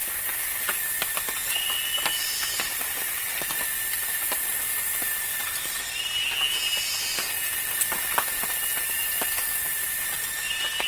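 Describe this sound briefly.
Forest ambience.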